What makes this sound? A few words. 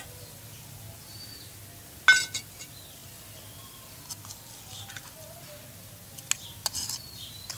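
spoon and bowl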